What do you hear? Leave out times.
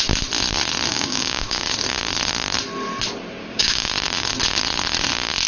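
MIG welder arc crackling as a continuous seam is run on thin sheet steel.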